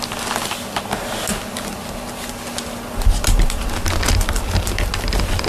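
Light clicks and taps of a cat moving about on a bamboo-slat floor, growing busier about three seconds in, when a low handling rumble comes in as well.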